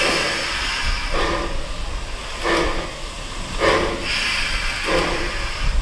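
Narrow-gauge steam locomotive working at low speed, its exhaust giving slow, even chuffs about a second apart, with steam hiss and a low rumble under them.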